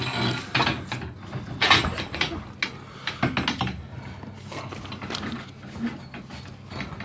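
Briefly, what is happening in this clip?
A new garage-door torsion spring sliding along the steel torsion shaft.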